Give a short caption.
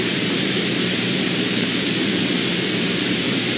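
Steady hiss of an old tape recording, with a low steady hum underneath and faint scattered crackle.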